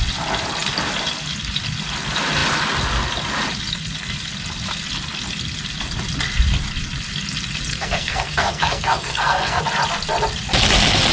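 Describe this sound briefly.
Brook trout frying in oil in a pan.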